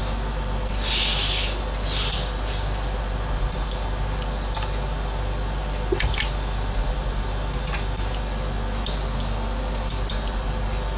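Scattered, irregular clicks of a computer mouse and keyboard being worked, a few at a time, loudest about six seconds in, over a faint steady high whine and low hum. Two short hisses come about one and two seconds in.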